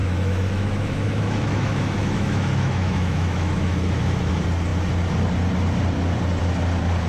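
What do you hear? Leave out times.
Bandit wood chipper's diesel engine running steadily at high speed while tree limbs are fed in and chipped, the engine note dipping slightly and recovering a few times as it takes load.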